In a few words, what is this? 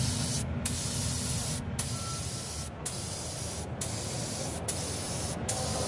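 spray gun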